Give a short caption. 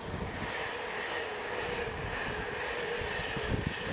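Container freight train passing close by: a steady rumble with rapid, irregular clattering of wagon wheels over the rails and a steady high ringing tone.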